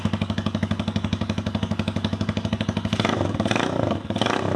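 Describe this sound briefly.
RPS Condor 150cc Honda Grom-clone motorcycle starting up and idling through its newly fitted aftermarket exhaust with the muffler on.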